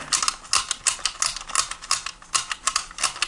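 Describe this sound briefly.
Plastic combination key lockbox's code wheels being spun by thumb in change mode to scramble the combination, giving a fast, irregular run of small plastic clicks.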